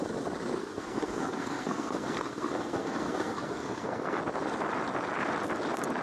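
Zipfy plastic mini-luge sled sliding fast over packed snow: a steady scraping hiss, mixed with wind buffeting the microphone.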